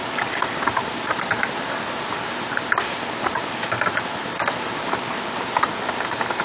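Keys clicking on a computer keyboard in short, irregular clusters as a login password is typed in.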